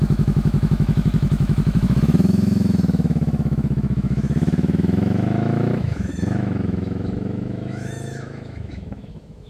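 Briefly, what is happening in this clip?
Honda CB500X parallel-twin with an aftermarket Mivv Suono exhaust. It idles.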